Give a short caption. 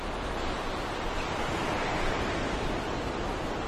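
Steady wash of breaking surf, a continuous even rush of waves.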